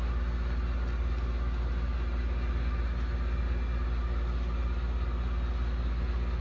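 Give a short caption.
HO scale model ore train rolling past on the layout: a steady low hum with a light rolling rattle and a few faint clicks.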